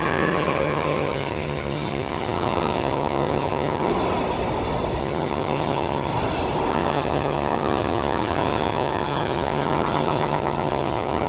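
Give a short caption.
A train running past on the track.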